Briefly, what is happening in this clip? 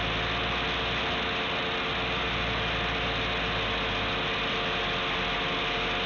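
Tractor-driven mobile maize-grinding mill running at full work alongside tractor engines: a loud, unbroken machine noise holding several constant pitches, with the low engine rumble swelling and fading as the loader moves.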